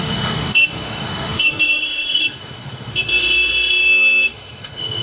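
Vehicle horns honking in busy traffic: a short toot about a second in, a honk of nearly a second, a longer honk of over a second, and a brief toot near the end.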